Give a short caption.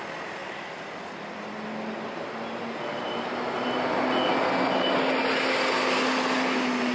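Street traffic with a steady hiss.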